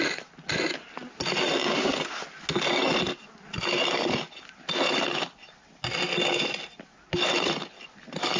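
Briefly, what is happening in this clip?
A prospector's pick chopping and scraping into stony dirt to dig out a metal-detector target.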